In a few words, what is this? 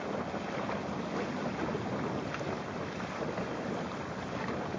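wind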